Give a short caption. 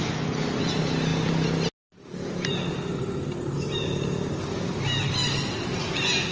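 Outdoor ambience with a steady low hum and short, high animal calls that fall in pitch.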